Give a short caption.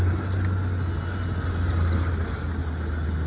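A vehicle engine running loud and low as it drives along a rough dirt track, heard from on board.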